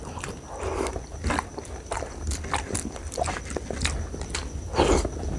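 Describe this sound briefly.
Close-miked eating: a person chewing and biting mouthfuls of rice and mutton curry eaten by hand, with many sharp mouth clicks throughout. A faint steady high-pitched tone runs underneath.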